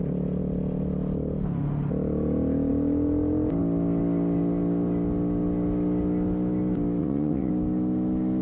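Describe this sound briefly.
2016 AJP PR3 150 enduro motorcycle's single-cylinder four-stroke engine under way, accelerating through the gears.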